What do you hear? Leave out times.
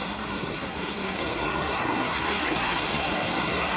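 Twin Garrett TPE331 turboprop engines of a Dornier 228-212 running steadily at ground idle with propeller noise.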